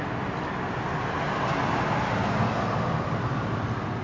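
Road traffic noise, with a vehicle passing that swells about two seconds in and then fades.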